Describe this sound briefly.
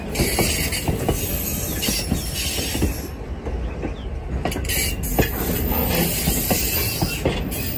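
Passenger coaches of a steam train rolling past close by: steel wheels clicking over rail joints over a steady rumble, with high-pitched wheel noise on the rails coming and going.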